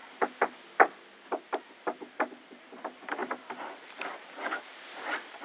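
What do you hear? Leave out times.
Sharp, irregular knocks and taps of hand tools working the wooden planking of a boat hull under construction.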